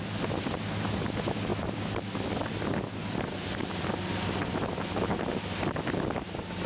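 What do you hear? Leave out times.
Motorboat engine running at speed with a steady hum, under wind on the microphone and rushing water from the hull and wake.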